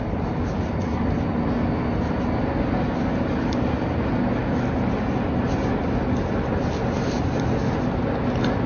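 Steady background hum and hiss, with a few faint light clicks of knitting needles.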